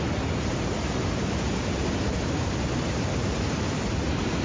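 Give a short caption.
River rapids rushing and churning through a narrow rock canyon: a steady, loud wash of whitewater noise.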